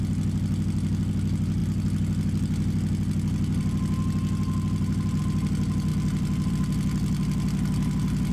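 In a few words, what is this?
car engine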